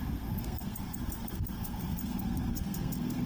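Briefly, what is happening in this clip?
Low rumble and engine drone of a Cross Country Class 221 Voyager diesel train approaching in the distance.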